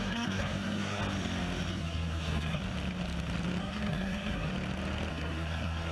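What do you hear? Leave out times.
A stock car's engine running hard, heard from on board the car.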